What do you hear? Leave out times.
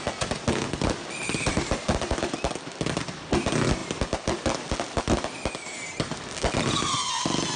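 Consumer aerial fireworks in a rapid finale barrage: many loud bangs and crackles of bursting shells in quick succession, nearly without pause. A few falling high-pitched tones sound above the bangs.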